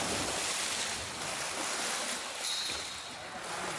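Loud rush of churning, splashing pool water, starting abruptly and easing off gradually over a few seconds.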